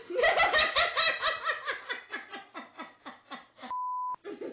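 Hearty laughter in a quick run of repeated ha-ha pulses, about four a second, fading over some three and a half seconds. It is cut off by a steady test-tone beep lasting about half a second.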